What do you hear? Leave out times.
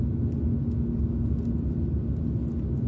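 Airbus A340 cabin noise in the climb: a steady low jet-engine and airflow rumble with an even hum running through it.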